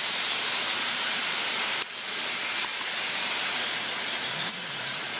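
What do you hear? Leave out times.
HO scale model freight trains running on their track: a steady mechanical running hum of locomotive motors and rolling cars.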